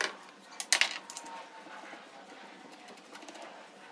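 A few light metallic clinks and knocks of alternator parts being handled on a wooden workbench, one near the start and a louder one about a second in, then a faint steady background.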